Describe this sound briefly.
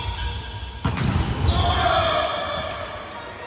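Volleyball rally in a gymnasium: repeated sharp smacks of hands and arms hitting the ball, with players calling out between hits, echoing in the large hall.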